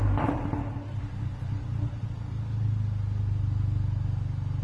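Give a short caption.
Mercedes A45 AMG's turbocharged 2.0-litre four-cylinder through an Armytrix valvetronic aftermarket exhaust.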